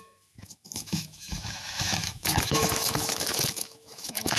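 Handling noise: a few scattered light clicks and knocks with faint rustling, after a brief near-silent moment at the start.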